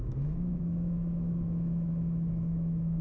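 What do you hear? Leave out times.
2005 Acura RSX Base's four-cylinder engine heard from inside the cabin, pulling hard through its automatic gearbox.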